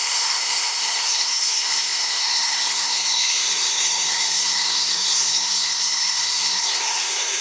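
Handheld electric disc cutter running at full speed and cutting through a thin steel rod: a steady high whine with the grinding hiss of the disc in the metal. The whine rises briefly about six and a half seconds in.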